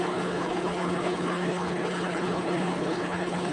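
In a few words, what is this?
vacuum cleaner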